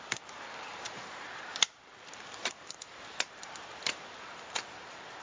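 Bear Grylls Ultimate survival knife chopping at a conifer limb: about a dozen sharp, irregular cracks and knocks of the blade striking the wood.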